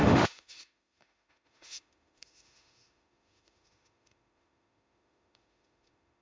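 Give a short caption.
Handling noise from the recording phone.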